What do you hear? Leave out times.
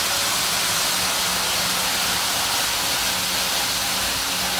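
N-gauge model trains running on the layout's track.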